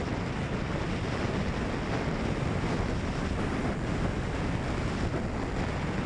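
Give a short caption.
Steady rush of airflow over the microphone of a camera mounted on the wing of a Valenta Volcano R/C sailplane in flight, with no motor whine.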